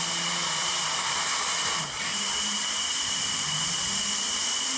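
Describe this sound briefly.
Oxy-fuel torch flame hissing steadily.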